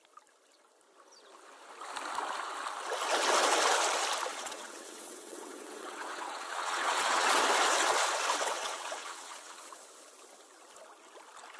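Sea surf: waves washing in, in two slow swells that build to a peak about three and a half seconds in and again about seven and a half seconds in, each ebbing away.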